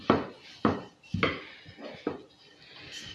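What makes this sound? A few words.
frying oil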